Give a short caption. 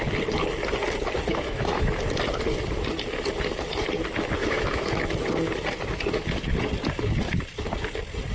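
Gravel bike on 700x38c tyres riding over a rocky off-road trail.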